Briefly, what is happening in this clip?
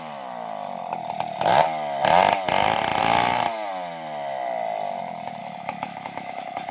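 Stihl 070 two-stroke chainsaw ripping along a kenanga log, revving high in repeated bursts while the chain cuts and dropping back toward idle between them, its pitch falling each time the throttle is released.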